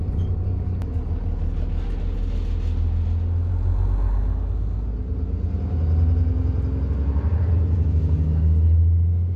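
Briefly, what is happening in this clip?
Alexander Dennis Enviro 400 double-decker bus's diesel engine heard from on board, a deep steady rumble whose note rises and falls as the bus drives through its gears.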